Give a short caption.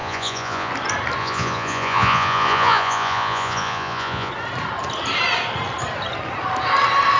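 Indoor volleyball play: the ball being struck and hitting the floor in sharp knocks, with players calling out and a constant din of voices, all echoing in a large hall.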